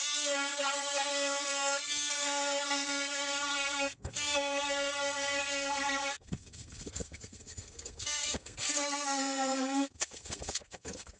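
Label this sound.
multi-tool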